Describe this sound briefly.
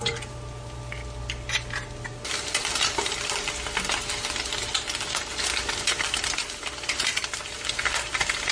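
An egg frying in hot oil in a nonstick pan.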